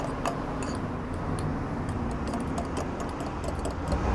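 Spoon stirring sauce in a small ceramic bowl, clicking irregularly against the bowl's sides. A low rumble comes up near the end.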